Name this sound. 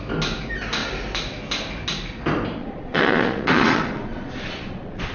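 gas stove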